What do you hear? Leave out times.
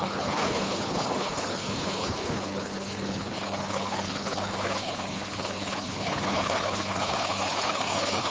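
French Navy helicopter hovering low overhead, its rotor and turbine running steadily with a high steady whine above the rotor noise, during a winch hoist over a lifeboat.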